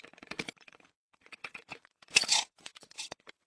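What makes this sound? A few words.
clicks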